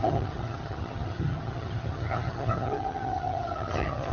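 Water rushing along a waterslide's splash-down lane, with a dull thump about one and a half seconds in. From about three seconds in, a long tone slowly falls in pitch over the water.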